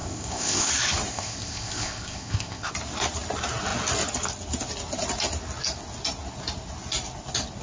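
A cat chewing a mouse: faint, irregular crunching clicks as it bites through the mouse, many of them in quick succession. A short rustling noise comes about half a second in.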